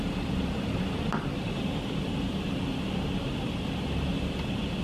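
Heavy rain mixed with hail pouring down in a steady hiss, with one sharp tick a little over a second in.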